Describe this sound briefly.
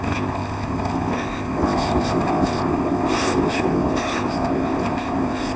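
Steady hum of a camera drone's motors and propellers, its pitch shifting slightly now and then.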